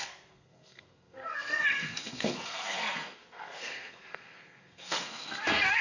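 A cat yowling with a wavering, wobbling pitch: a short call about one and a half seconds in, then a longer, louder one from about five and a half seconds in to the end.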